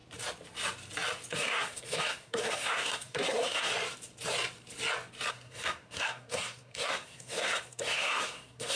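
Wooden spoon stirring dry TVP crumbles, rolled oats and chopped onion in a nonstick frying pan: repeated gritty scraping and rustling strokes, about two a second.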